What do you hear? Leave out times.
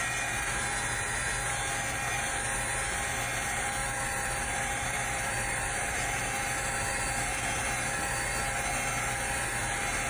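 Craft heat tool (embossing heat gun) running steadily, its fan blowing hot air to heat-set and dry ink on a paper tag.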